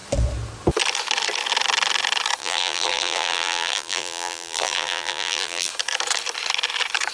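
A wrench undoing the M8 nuts that hold a Lada Niva's instrument cluster: a short low thump, then rapid, uneven clicking from about half a second in.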